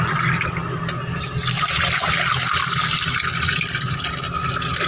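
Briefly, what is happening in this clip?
Water poured from a metal cup into a plastic funnel in the radiator hose, splashing and gurgling as it drains into the engine; several pours.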